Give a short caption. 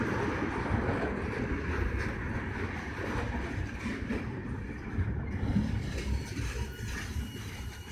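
Freight train hopper cars rolling past, steel wheels running on the rails.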